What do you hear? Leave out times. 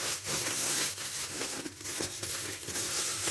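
Aluminium foil crinkling and crumpling, on and off, as it is folded and pressed by hand around a parcel wrapped in large leaves. A faint steady low hum runs underneath.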